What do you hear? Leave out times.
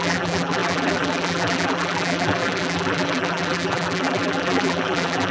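Waterfall water rushing steadily over rocks, an even unbroken noise.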